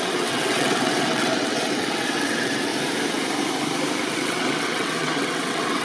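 Steady background engine noise, like vehicles running or idling.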